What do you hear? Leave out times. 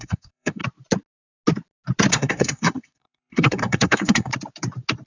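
Computer keyboard typing heard through a video-call connection: irregular runs of key clicks in several bursts, with the line going dead silent between them.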